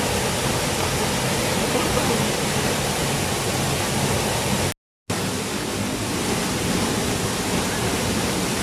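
Waterfall pouring into its plunge pool: a steady, even rush of falling water. The sound drops out completely for a split second about five seconds in.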